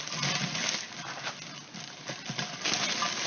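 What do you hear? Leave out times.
Plastic bubble wrap crinkling and rustling in irregular bursts as it is stuffed into a cardboard box.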